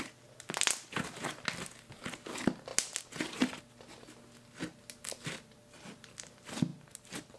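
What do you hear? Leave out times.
Fluffy slime with eyeshadow powder worked into it, squished and kneaded by hand, giving off irregular crackling and popping clicks.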